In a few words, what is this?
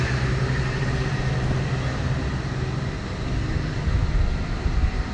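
engine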